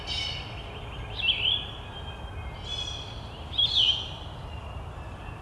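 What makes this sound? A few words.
songbird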